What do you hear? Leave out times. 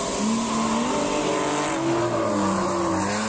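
A drift car's engine revving hard.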